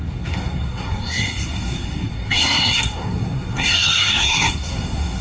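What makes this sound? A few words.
cat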